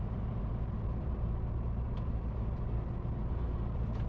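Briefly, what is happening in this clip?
MAN TGX 440 truck's straight-six diesel engine and tyres heard from inside the cab while cruising on an open road: a steady low rumble with no change in pace.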